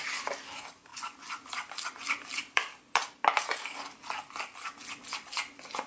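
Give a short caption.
Metal spoon stirring a thick paste in a small stainless-steel bowl, with quick repeated clinks and scrapes against the bowl's side.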